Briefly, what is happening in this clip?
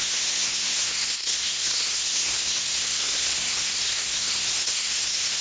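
Motorcycle ride audio, wind and engine noise, sped up by the time-lapse into a steady high hiss.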